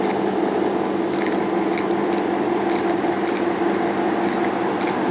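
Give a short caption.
A plastic 3x3 Rubik's cube being turned by hand: irregular light clicks as the layers turn.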